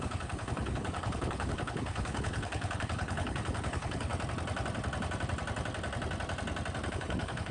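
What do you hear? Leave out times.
Two-wheel walking tractor's single-cylinder diesel engine running steadily under load while it pulls a plow through sandy soil.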